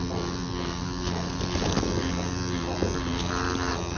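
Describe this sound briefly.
Electric microneedling pen buzzing faintly and steadily as its needle cartridge works over the skin of the neck.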